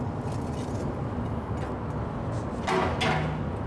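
Whole spatchcocked chickens being flipped and set back down on an offset smoker's metal cooking grate: faint handling noise, then two quick knocks close together about three seconds in.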